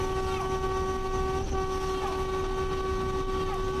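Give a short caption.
WAP-5 electric locomotive's horn heard from inside the cab.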